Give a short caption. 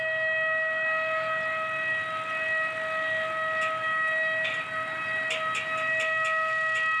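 Air horn of a Pakistan Railways HBU-20 diesel-electric locomotive, held in one long steady blast as the express bears down on people at the track.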